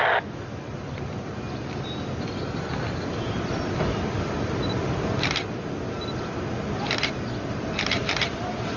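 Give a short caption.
Outdoor ambience with a steady low rumble of wind on the microphone.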